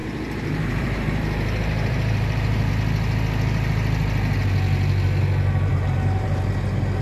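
Mahindra 555 DI Power Plus tractor's diesel engine running steadily under load, driving an 8-foot Sonalika rotavator whose blades churn through the soil.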